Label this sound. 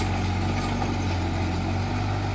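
diesel engine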